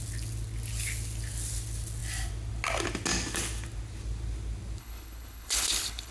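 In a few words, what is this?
floam slime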